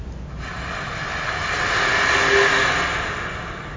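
Alto saxophone played as a breathy air tone: mostly rushing air with only a faint pitch, swelling from nothing to a peak and fading away over about three seconds.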